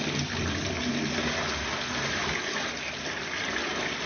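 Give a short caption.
Water pouring in a steady stream from an opening in a stretch ceiling into a plastic basin: hot water from a flood in the flat above, which had collected in the ceiling, being drained off.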